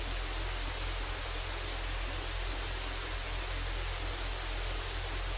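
Loud, steady static hiss spread evenly from low to high, with a low hum underneath and no change.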